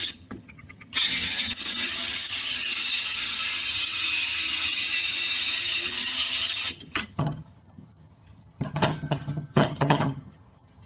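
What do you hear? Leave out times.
Handheld circular saw ripping a 2x4 lengthwise into two strips, running in three long cuts with two brief stops, its motor pitch wavering under load. After the cutting, a few knocks as the wooden boards are handled.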